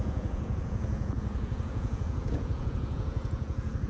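Honda Dash 125's single-cylinder four-stroke engine idling, a steady fast low putter.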